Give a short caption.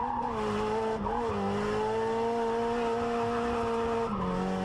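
Drift car's engine heard from inside the cabin while drifting in a low gear.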